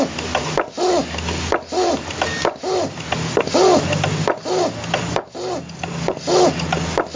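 High-pressure PCP hand pump being worked in a steady rhythm, about nine strokes at roughly one a second. Each stroke gives a squeak that rises and falls in pitch and a sharp click, as the pump builds pressure toward 1000 PSI.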